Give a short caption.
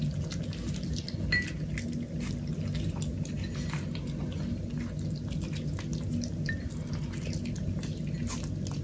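Pomeranian puppies eating dry kibble from small saucers: faint crunching and many small, irregular clicks of kibble and teeth against the plates.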